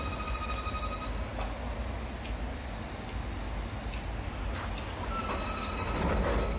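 A train passing nearby: a steady low rumble with high squealing tones, once for about a second and a half near the start and again around five and a half seconds in. A knock is heard near six and a half seconds in.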